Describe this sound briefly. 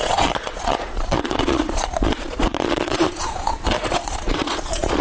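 Freezer frost being bitten and chewed close to a lapel microphone: a dense, unbroken run of crisp crunches.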